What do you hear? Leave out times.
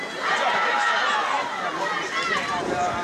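Outdoor ambience with a steady noisy hiss and a few low gusts of wind on the microphone.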